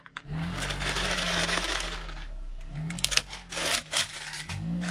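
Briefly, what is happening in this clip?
A car tyre rolling over and crushing brittle plastic objects, stacked plastic bowls and a plastic toy among them, in a run of cracks, crunches and breaking snaps separated by short pauses. The car's engine runs low underneath.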